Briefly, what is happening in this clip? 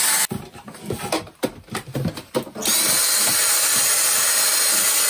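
Power drill running in several bursts.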